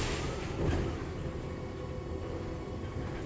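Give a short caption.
DAF DB250LF / Plaxton President double-decker bus heard from inside the lower saloon while under way: the diesel engine and drivetrain run with a steady rumble and a whine that rises and falls in pitch several times as the bus accelerates and slows.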